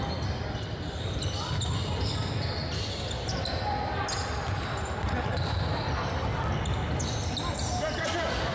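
Basketball dribbled on a hardwood gym floor, with sneakers squeaking and scattered voices of players and onlookers, all echoing in a large hall.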